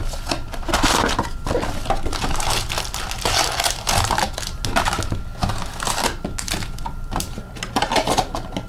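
Wrapped hockey card packs being pulled out of a cardboard retail box and stacked on a glass counter: irregular rustling, crinkling and small knocks, with one sharper knock near the end.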